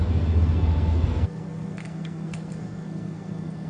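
A loud steady low hum stops abruptly about one and a half seconds in, leaving a quieter steady hum. Over it come a few small clicks of tools and wire being handled at the electromagnetic lock's terminal block.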